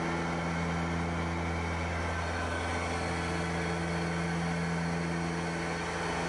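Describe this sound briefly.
Antonov An-24's twin turboprop engines and propellers droning steadily in cruise, heard from inside the cockpit.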